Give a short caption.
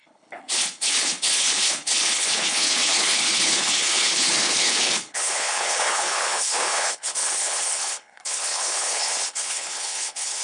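Compressed-air spray gun hissing, cut off briefly several times as the trigger is released while finish is sprayed onto the shelf boards.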